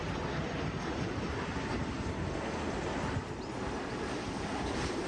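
Twin-engine wide-body jet airliner landing: a loud, steady rumble of jet engines and rushing air as it comes in low over the runway.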